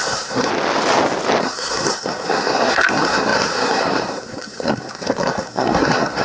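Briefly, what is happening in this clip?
Skis running over snow with wind rushing on a helmet-mounted camera.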